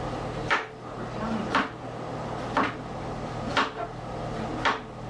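Knife chopping carrots on a cutting board: slow single chops, a sharp knock about once a second.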